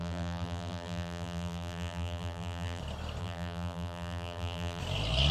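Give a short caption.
Cammed 355 small-block V8 in a 1983 Chevrolet C10 revving hard during a burnout, the rear tire spinning and squealing.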